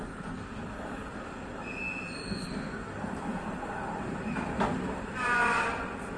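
Passenger train running on jointed track: a steady low rumble from the wheels and running gear, with pairs of quick clicks as a bogie's wheels cross a rail joint near the start and again about four and a half seconds in. Brief wheel squeals come in, a thin high one around one and a half to two and a half seconds in and one with several ringing tones about five and a half seconds in.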